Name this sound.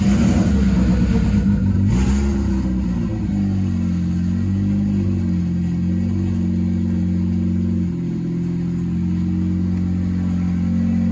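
car engine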